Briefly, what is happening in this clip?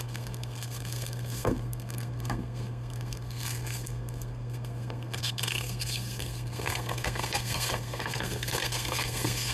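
Unboxing handling noise.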